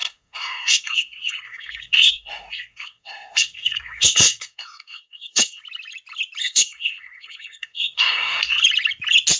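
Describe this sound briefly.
Pet budgerigar chattering and warbling, with frequent sharp chirps.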